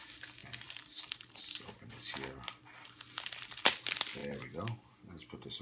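Plastic bubble wrap crinkling and tearing as it is cut open with a Gerber knife, with a sharp snap about four seconds in.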